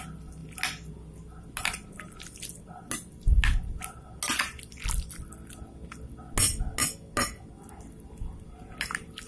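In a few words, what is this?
spoon and bowl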